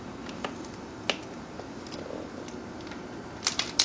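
A few scattered light clicks over quiet room tone, the sharpest just over a second in and a quick cluster of them near the end.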